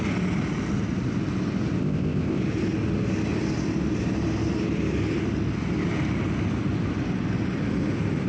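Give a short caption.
Several go-kart engines running as the karts race round the track, a steady engine drone.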